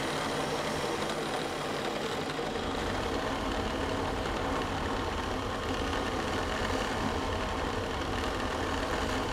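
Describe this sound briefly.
Drill press running with a sanding drum in its chuck, grinding the worn face of a steel valve rocker arm from a Yanmar diesel tractor engine to resurface it. A steady motor hum, with the low end shifting a few times as the arm is worked against the drum.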